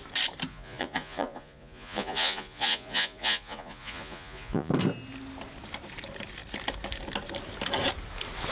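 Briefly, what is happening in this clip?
Ratchet wrench with an E10 external-Torx socket clicking in repeated runs as the throttle-body bolts are undone.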